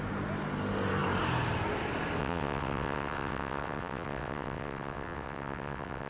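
City street traffic: a motor vehicle's engine hums at the start, one passes by with a swell in sound about one and a half seconds in, and steady traffic noise follows.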